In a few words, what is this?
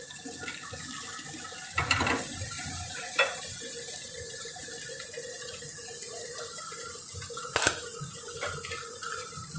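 kitchen tongs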